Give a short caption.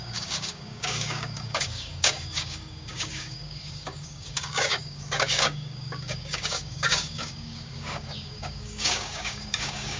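Steel mason's trowel scraping and clinking against wet cement mortar and concrete blocks, in repeated irregular strokes.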